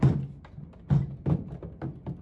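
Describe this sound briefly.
A 12 V 9 Ah sealed lead-acid battery being handled and pushed into the plastic case of a CyberPower UPS: a run of knocks and thunks.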